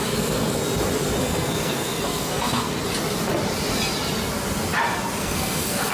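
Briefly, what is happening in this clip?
Automatic die-cutting machine for card and corrugated paperboard running: a loud, steady mechanical noise with a hiss.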